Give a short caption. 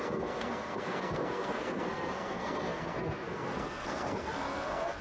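Electric dirt bike ridden hard through loose sand, its knobby tyre churning and sliding, with heavy wind on the microphone.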